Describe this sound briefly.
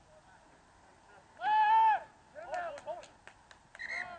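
Men shouting calls across a rugby pitch during play.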